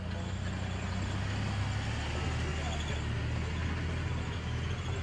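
A motor vehicle's engine running steadily: a low, even rumble.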